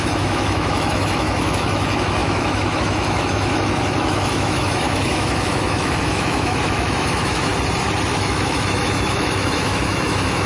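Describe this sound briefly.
Peanut-shell grinding mill running steadily under a small stationary engine, with the loud continuous rush and rattle of dry peanut shells being ground.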